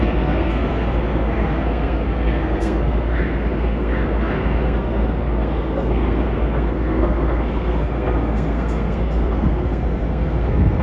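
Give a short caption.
An NYC subway L train running: a steady rumble of wheels on track.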